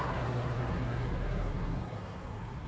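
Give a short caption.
A car passing.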